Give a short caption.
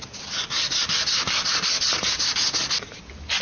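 Sandpaper rubbed quickly back and forth over a cleaver's epoxy resin handle, in runs of fast scratchy strokes broken by several short pauses.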